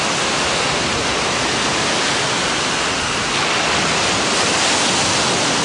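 Ocean surf washing up a sandy beach: a loud, steady rush of breaking waves that comes in abruptly at the start.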